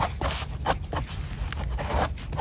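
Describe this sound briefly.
A small knife scraping and paring the stem of a freshly picked bolete mushroom: a quick, irregular run of short scrapes and clicks.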